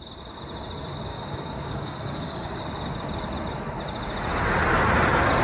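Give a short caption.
A faint steady high whine.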